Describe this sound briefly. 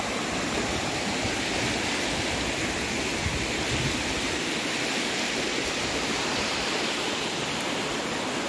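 A swollen, fast-flowing muddy river rushing steadily over shallows.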